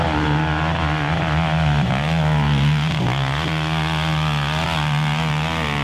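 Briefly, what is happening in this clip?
Sport quad (ATV) engine revving hard under load up a steep dirt hill, its pitch wavering up and down as the throttle works.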